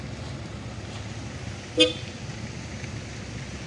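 A single short vehicle horn toot about two seconds in, over the steady low rumble of vehicle engines.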